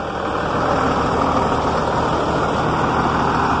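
Volvo B7R coach's rear-mounted diesel engine idling steadily, running on its replacement engine.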